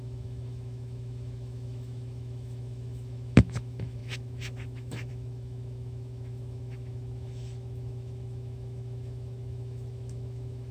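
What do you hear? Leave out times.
A steady low mechanical hum throughout, with a few sharp taps as a kitten bats at a feather toy.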